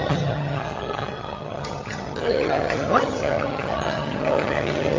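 A basketball bouncing on a gymnasium's hardwood floor, with the voices of players and spectators talking throughout and a short rising squeak about three seconds in.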